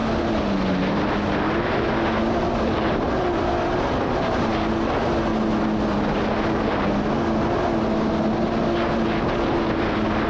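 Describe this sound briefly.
Yamaha GP1800R SVHO jet ski's supercharged four-stroke engine running steadily under way, with a continuous rush of wind and water.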